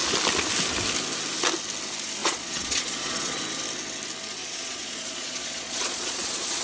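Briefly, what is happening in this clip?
Shark DuoClean upright vacuum running on carpet.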